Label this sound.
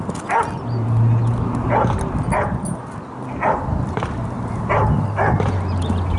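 animal call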